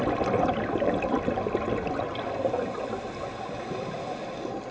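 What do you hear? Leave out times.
Underwater sound of scuba regulator exhaust bubbles: continuous muffled bubbling and gurgling that swells in several surges as divers breathe out.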